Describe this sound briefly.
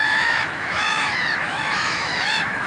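A colony of black-headed gulls calling without pause: a dense chatter of many harsh, overlapping calls.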